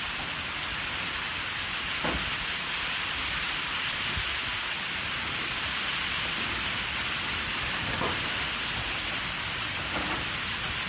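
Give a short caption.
Steady hiss of rain, with a few faint clicks as a dog eats rice from its bowl.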